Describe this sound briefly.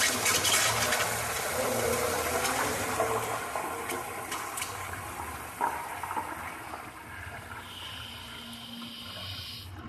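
Kohler Kingston toilet flushed by its flushometer valve.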